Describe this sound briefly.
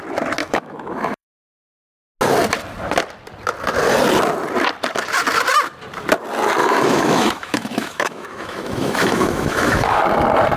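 Skateboard wheels rolling over rough asphalt, broken again and again by sharp pops, board clacks and landings, with the trucks grinding along a low ledge.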